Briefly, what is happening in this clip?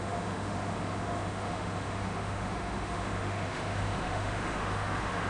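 Rex RL12X front-loading washing machine in the wash phase of its wool programme: the motor hums steadily while the drum turns and the wet wool load and water slosh inside.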